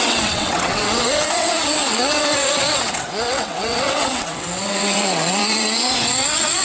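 Nitro-powered radio-controlled car engine revving on and off the throttle as the car drives, its pitch rising and falling every second or so, held steady briefly around the middle.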